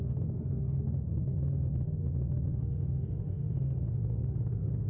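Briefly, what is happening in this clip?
Yamaha MT-07's 689 cc parallel-twin engine running at low revs under a rider in slow city traffic.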